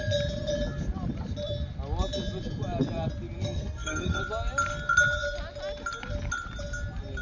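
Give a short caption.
Bells on a crowding flock of goats and sheep ringing steadily, with bleats and the shuffling of the animals underneath.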